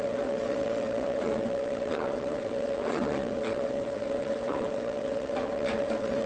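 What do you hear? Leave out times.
Steady hum with scattered light clicks and knocks at irregular intervals, from a sheet-metal patch panel being handled and tried in place.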